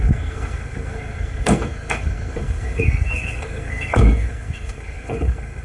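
Steady low outdoor rumble with two sharp knocks, the louder one about four seconds in, and a few faint high chirps just before it.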